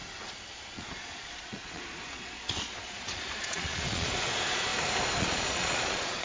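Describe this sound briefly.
Steam locomotive hissing steadily.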